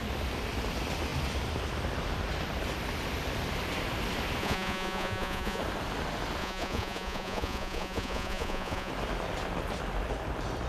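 Heavy rain falling steadily on an umbrella held right over the microphone: a dense, even hiss with a low rumble underneath.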